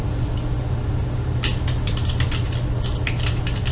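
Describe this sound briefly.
Computer keyboard being typed on.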